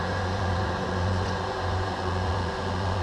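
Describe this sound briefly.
Diesel engine of compact Cat earthmoving equipment running steadily.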